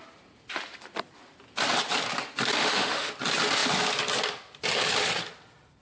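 Brown paper grocery bag crinkling and rustling close to the microphone, in several loud bursts over about four seconds, after a few light taps.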